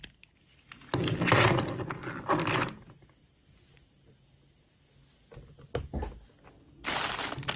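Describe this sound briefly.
Small hard-plastic doll figures clicking and knocking against each other and the tabletop as they are handled, with a few short rustles.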